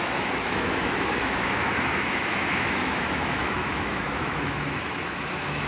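Road traffic noise: a steady wash of passing vehicles, with a motor vehicle's engine hum growing louder near the end.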